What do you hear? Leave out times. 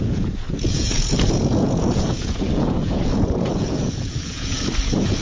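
Mountain bike riding a rough dirt and rock trail: tyres rumbling over the ground and the bike rattling with frequent knocks, under steady wind noise on the microphone.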